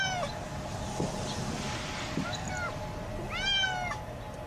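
Domestic cat meowing repeatedly, each meow about half a second long and rising then falling in pitch: one right at the start, another about three and a half seconds in, and a third beginning at the very end. The owner takes the meowing as the cat not wanting to stay in the snow.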